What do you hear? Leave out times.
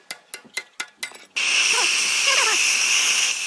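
Runs of rapid hammer blows on steel, from a hammer driving a chisel and pins on an excavator bucket. These alternate with stretches of steady hiss from a gas cutting torch flame inside the bucket's pin bore.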